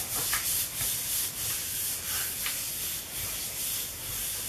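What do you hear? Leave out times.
A hand rubbing a sheet of printer paper laid over a gel printing plate, burnishing it to pull a print.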